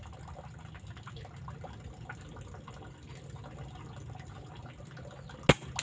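A single air rifle shot, a sharp crack near the end, firing a 13.43-grain slug at a target 45 m away, followed right away by a fainter knock. The shot is a direct hit on the target.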